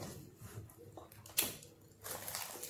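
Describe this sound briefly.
Paper and foil food wrapping crinkling irregularly as a shawarma is handled, with a few sharp clicks.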